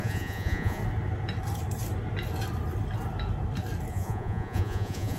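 Hands tossing and mixing sliced raw onions with dry spice powders on a plate. A faint, irregular rustle and crackle of the onion slices comes with a few light taps against the plate.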